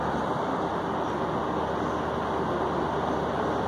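A steady, even rushing noise with no distinct knocks or voices.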